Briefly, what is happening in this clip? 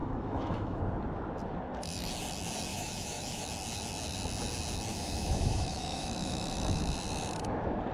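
Penn Squall 60LD lever-drag conventional fishing reel working against a fish.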